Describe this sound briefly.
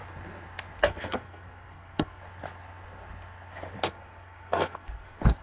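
Cardboard trading-card box being opened and its boxed packs set down on a table: a string of irregular knocks and taps.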